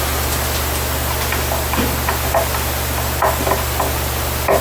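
Scattered light clicks and taps of a small screwdriver working the mounting screws of a guitar's vintage Gibson Deluxe tuners as they are unscrewed from the headstock, with the sharpest clicks about three and a half seconds in and near the end. A low steady hum runs underneath.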